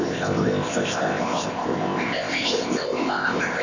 xmas-market, berlin, fun fair, december sounds
Berlin, Germany, 13 December 2010, 21:15